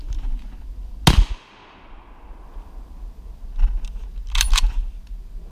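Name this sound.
rifle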